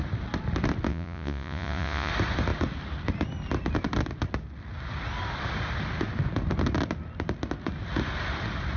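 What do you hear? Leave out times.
Aerial firework shells bursting overhead: rapid sharp bangs coming in clusters, with stretches of crackling hiss between them.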